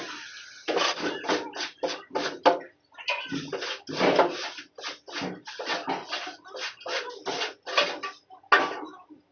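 Metal straightedge scraped back and forth across a wet sand-cement mortar bed to level it for floor tiles: a run of short, rough scraping strokes, a couple a second, with brief pauses between.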